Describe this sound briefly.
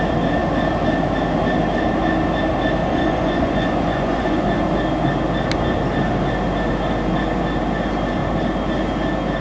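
GB Railfreight Class 66 diesel locomotive hauling a freight train of box wagons past at speed: its diesel engine running under a steady wheel squeal.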